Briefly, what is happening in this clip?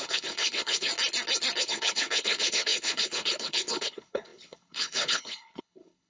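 Fine-toothed side of a thin flat steel survival-card saw rasped rapidly back and forth across the rim of a tin can.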